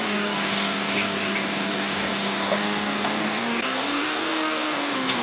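A steady mechanical whine from the flatbed recovery truck, rising in pitch about three and a half seconds in and sinking back. It cuts off near the end, giving way to the truck's engine idling.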